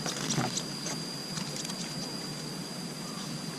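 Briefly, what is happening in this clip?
Wire bird cage clicking and rattling lightly as a hand works at it and reaches inside. Under it a steady high-pitched tone.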